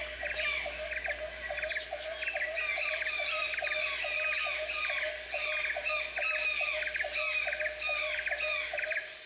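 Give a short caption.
A chorus of many birds calling over one another, with rapid repeated chirps and squawks.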